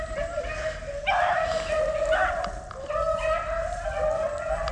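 Beagles baying on the trail of a freshly jumped rabbit: long, held, pitched cries that run on with little break, a louder burst of cries at about a second in and again a second later.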